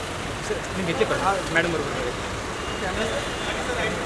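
Steady hum of road traffic at an airport kerb, with indistinct voices of people nearby breaking through in short snatches in the middle of the stretch.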